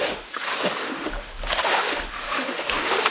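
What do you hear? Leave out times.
Water splashing and sloshing in irregular swells, several times.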